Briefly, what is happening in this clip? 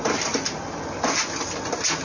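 Treadmill belt running with a dog's paws tapping on it at irregular intervals over a steady hiss.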